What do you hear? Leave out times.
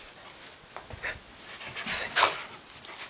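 Shetland sheepdog panting close to the microphone in uneven breathy puffs.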